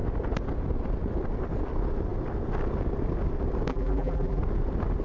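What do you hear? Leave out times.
Motorcycle riding along a city street at about 30 to 40 km/h, its engine running steadily under a constant low rumble of wind and road noise on the camera microphone.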